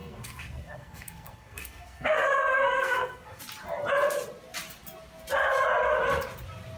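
A dog barking in three drawn-out barks, the first about two seconds in and the last lasting about a second.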